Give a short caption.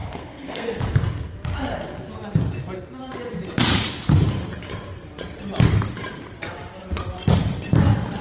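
Irregular sharp strikes and thuds of badminton play: rackets hitting shuttlecocks and feet landing on a wooden gym floor, with players' voices in the background.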